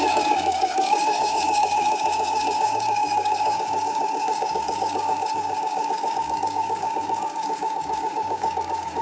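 Electric home sewing machine stitching a seam with a twin needle at a steady speed: an even motor whine over a rapid, regular clatter of the needle strokes, easing slightly in level toward the end.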